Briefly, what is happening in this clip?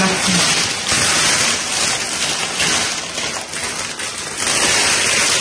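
Large sheet of clear cellophane crinkling and rustling as it is handled and gathered.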